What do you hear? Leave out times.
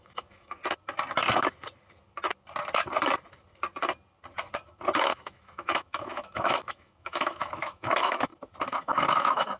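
Toy plastic vending machine being played with.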